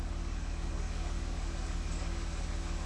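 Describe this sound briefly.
Engine of a 32-ton mobile crane idling steadily, a low even hum.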